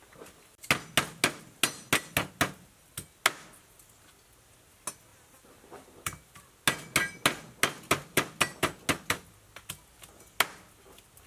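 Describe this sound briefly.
Knife chopping lemongrass and galangal on a wooden cutting board, in quick runs of sharp knocks with scattered single knocks later.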